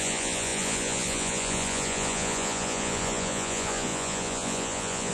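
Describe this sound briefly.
Steady rushing of floodwater left by heavy rain.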